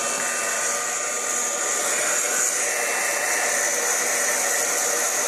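Wear-Ever Popcorn Pumper hot-air popper running steadily, its fan blowing hot air through coffee beans as they roast.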